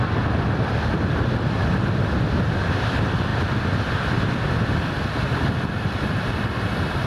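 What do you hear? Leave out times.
Steady wind buffeting a microphone held out of a moving passenger train's window, over the rumble of the coaches' wheels running on the rails.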